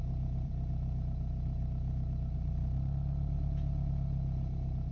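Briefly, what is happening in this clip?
Turbocharged Subaru flat-four with equal-length headers, a catless 3-inch downpipe and a Dynomax Ultra Flow muffler, idling steadily at the exhaust.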